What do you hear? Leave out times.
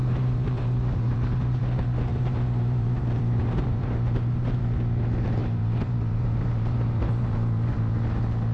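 Bajaj Boxer motorcycle's single-cylinder four-stroke engine running steadily at cruising speed.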